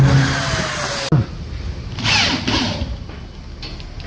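Electric drill-driver driving a screw into a WPC louver panel on a plywood ceiling: a run of about a second and a quarter whose pitch sinks as the screw bites, cut off suddenly, then a shorter run about two seconds in.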